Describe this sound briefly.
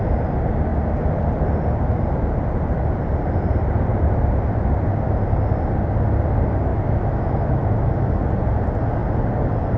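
Steady low rumble of distant road traffic, with faint short high chirps dotted through it.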